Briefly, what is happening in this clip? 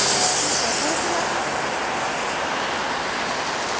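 Steady road traffic with the low hum of a bus engine.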